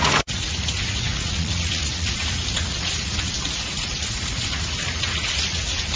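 Steady rain falling on hard paving, an even hiss with scattered drop ticks. It breaks off for an instant about half a second in, then carries on a little quieter.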